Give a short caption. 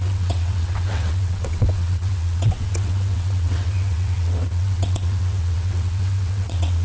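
Scattered computer mouse clicks, a dozen or so at irregular intervals, over a steady low hum.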